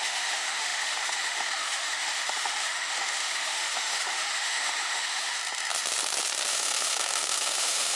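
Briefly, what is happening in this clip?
Pick Me consumer ground fountain spraying sparks.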